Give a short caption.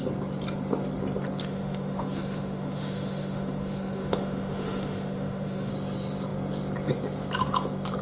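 A person chewing soft Turkish delight with the mouth close to the microphone: scattered small wet clicks and smacks, over a steady low hum.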